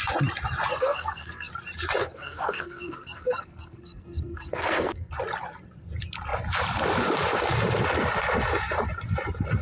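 River water splashing and sloshing around a swimming Labrador dog: scattered small splashes, a short loud burst about four and a half seconds in, and a longer stretch of steady splashing from about six and a half seconds in.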